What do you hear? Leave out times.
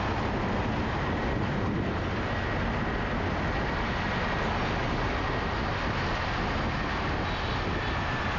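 Road traffic with heavy trucks going by.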